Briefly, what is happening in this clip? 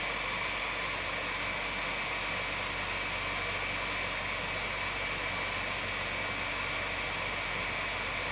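Heat gun running steadily on a polyethylene kayak hull and a plastic welding rod, heating them for plastic welding: an even rushing hiss of hot air with a thin, steady high whine.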